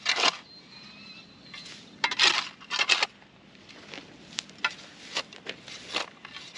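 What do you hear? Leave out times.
A long-handled spade's metal blade chopping and scraping through soil and matted grass along a concrete kerb, in a run of short rasping strokes. The strokes often come several in quick succession.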